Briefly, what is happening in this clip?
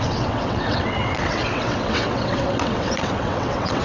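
Scattered light clicks and taps of wire mesh being handled and fastened by hand against a reed-mat wall, over a faint outdoor background.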